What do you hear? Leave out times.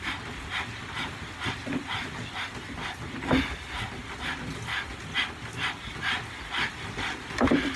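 Several people panting rapidly in unison through outstretched tongues, like a dog, in a fast, even rhythm: a Kundalini yoga breath driven from the diaphragm.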